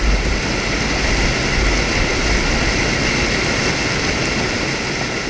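Fast mountain stream rushing over rocks: a steady, even rush of water that begins to fade near the end.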